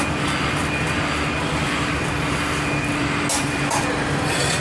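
Scania N94UB bus's diesel engine running as the bus moves slowly, heard from inside the bus near the front: a steady rumble with a steady hum in it. Two brief knocks about three and a half seconds in.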